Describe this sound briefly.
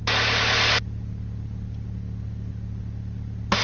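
Mooney's piston engine running at low power while taxiing, a steady low drone.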